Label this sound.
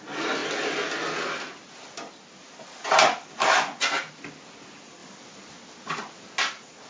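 rotary cutter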